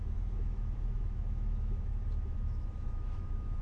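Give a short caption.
Intercity coach driving on a wet highway, heard from the driver's cab: a steady low engine and road rumble.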